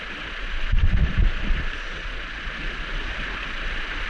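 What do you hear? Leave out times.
Rushing river current, a steady hiss of flowing water.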